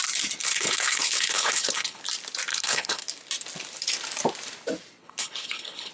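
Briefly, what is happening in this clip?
Paper and packaging of a paint inlay pack crinkling and rustling as the pack is opened and its sheets are handled.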